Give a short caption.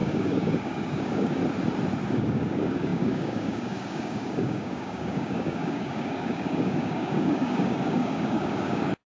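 Continuous wash of breaking ocean surf with wind on the microphone, an even, low-heavy rush.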